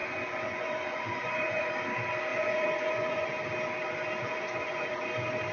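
A large manual lathe running steadily with a bent lift axle arm spinning in it: a steady whine of several tones over a low rumble.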